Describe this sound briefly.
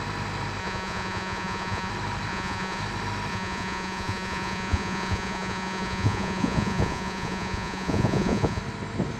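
Kobelco SK220XD LC crawler excavator's diesel engine running steadily as the machine tracks down off a truck's trailer.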